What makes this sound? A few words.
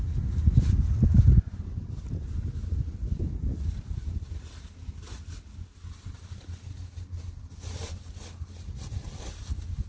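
plastic bag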